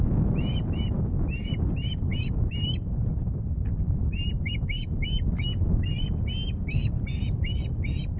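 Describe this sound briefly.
Osprey calling.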